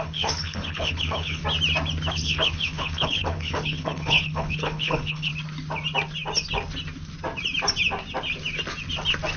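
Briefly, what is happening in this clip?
A flock of 10-day-old broiler chicks peeping, many short high chirps overlapping without a break, over a steady low hum.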